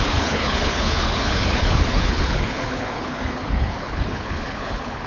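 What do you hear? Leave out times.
Road traffic passing on a city street, led by the low engine rumble of a bus.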